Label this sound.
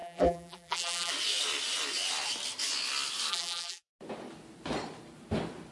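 tap water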